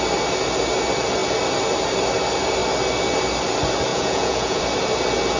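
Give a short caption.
Steady whir of an electric blower motor with a constant hum, running evenly throughout.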